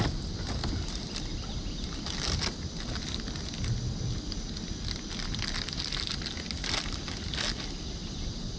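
Steady outdoor river background hiss with scattered short clicks and crackles.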